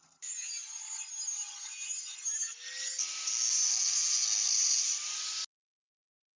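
A power tool cutting into metal for about five seconds, starting abruptly and cutting off sharply. Its character changes about halfway through, when a steady motor tone settles in.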